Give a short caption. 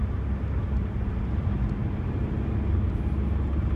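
Steady low road and engine rumble inside the cab of a 2002 Toyota Tacoma pickup as it drives along, with a few faint ticks scattered through it.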